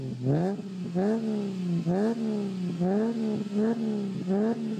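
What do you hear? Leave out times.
A turbocharged Subaru Legacy 2.5GT engine held at high revs.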